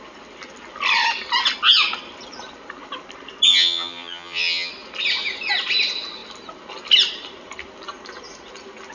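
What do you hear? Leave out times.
Mixed wild birds calling.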